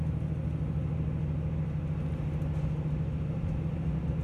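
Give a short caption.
KiHa 75 diesel railcar running at speed, heard from inside the car.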